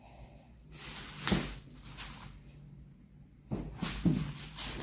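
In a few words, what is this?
plastic bag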